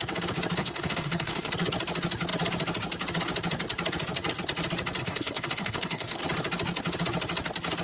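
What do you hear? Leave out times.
Antique treadle sewing machine running fast, a faint rapid even clatter of the needle stitching embroidery fill.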